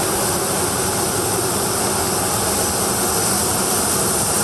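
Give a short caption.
Twin-engine Boeing 737 jet taxiing, its engines running at taxi power: a steady jet whine over a rumble.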